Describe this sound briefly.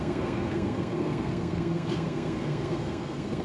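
Steady rushing noise of road and wind, with a low droning hum that comes and goes and a few sharp clicks.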